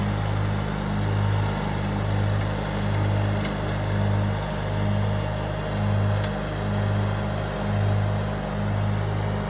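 John Deere 316 garden tractor engine running steadily while mowing tall grass, a continuous drone that swells and fades in a slow, even rhythm.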